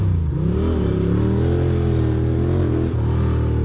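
2006 Ducati Monster 620's air-cooled L-twin engine heard from the rider's seat, its revs dipping and rising with the throttle in slow traffic. The note settles to a steady pitch about three seconds in.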